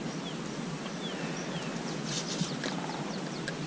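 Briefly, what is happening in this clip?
Small birds chirping faintly: many short, high notes that fall quickly in pitch, repeated throughout, with a few soft clicks mixed in.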